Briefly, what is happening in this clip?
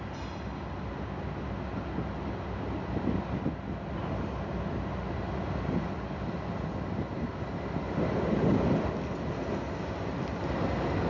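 BNSF freight train led by GE diesel locomotives approaching and passing close by, the engines' rumble growing steadily louder as it nears.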